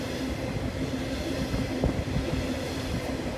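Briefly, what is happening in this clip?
Coal hopper wagons rolling past: steady wheel-on-rail noise with a low hum and repeated clattering knocks.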